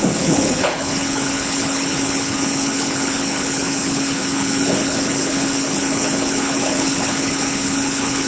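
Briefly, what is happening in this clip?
Perfecta guillotine paper cutter running with a steady motor hum.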